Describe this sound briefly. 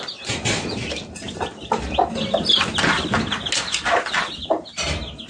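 A brood of young chicks peeping in quick, thin, high notes, pausing now and then, while the mother hen clucks low among them. Scattered sharp taps run through it.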